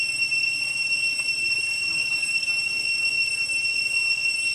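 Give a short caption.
A kitchen knife mincing garlic on a wooden chopping board.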